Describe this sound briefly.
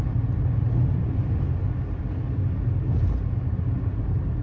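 Car driving along a country road: steady low engine and tyre rumble, with a few brief knocks from the road surface.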